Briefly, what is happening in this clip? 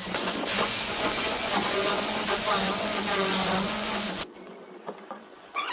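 Corded electric drill running steadily as it bores the lock mortise in the edge of a wooden door through a mortising jig, its motor pitch wavering slightly under load.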